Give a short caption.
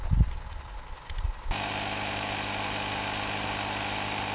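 Poles of a folding camp chair knocking and clicking as the frame is put together.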